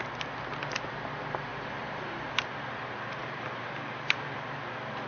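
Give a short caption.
A sheet of paper handled in the hands, giving a few sharp clicks and ticks over a steady room hiss.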